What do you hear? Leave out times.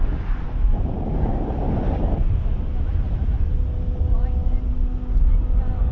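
Outdoor live-camera ambience.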